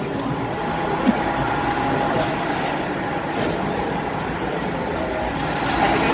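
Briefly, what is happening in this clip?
Steady indoor background hum with faint voices of other people talking.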